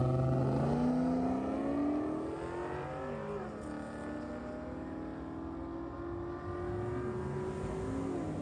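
Drag racing car launching hard and accelerating flat out down the strip, its engine pitch climbing steadily, with two upshifts where the pitch drops: about three seconds in and again near the end.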